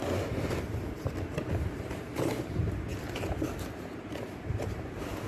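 Cardboard headphone box being opened and its inner packaging slid out by hand: irregular rustling and scraping with scattered sharp clicks, the loudest about two seconds in.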